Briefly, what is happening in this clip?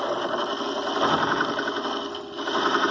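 Car alternator run as a motor from an e-bike controller, spinning steadily, while the edge of a file is held against the nut on its shaft to grind it down.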